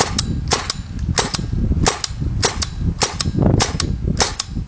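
RAP4 T68 compressed-air paintball gun fired in a steady string of eight shots, about one every 0.6 seconds. Each shot is a sharp double crack, over a low rumble.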